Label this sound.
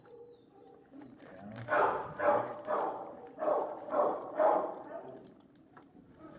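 dog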